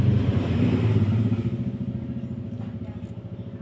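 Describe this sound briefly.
A motor vehicle's engine passing by.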